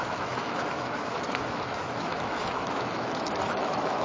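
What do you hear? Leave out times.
A steady swishing hiss of movement along an asphalt path behind a trotting dog.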